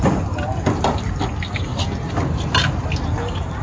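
Liquid pouring and splashing into a hot wok, with a few sharp metal clinks from a steel spatula, over background voices.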